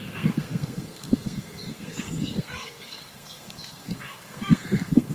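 Small birds chirping in short scattered calls, with a brief trill near the end, over faint soft scuffles and thuds of two dogs play-wrestling on dry leaf litter.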